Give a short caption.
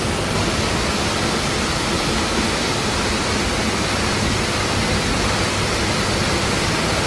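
Hundreds of split-flap display flaps, reused from an old airport flight-information board, flipping over together in a dense, steady flapping clatter.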